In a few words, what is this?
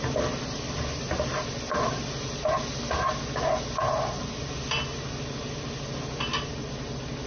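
frying food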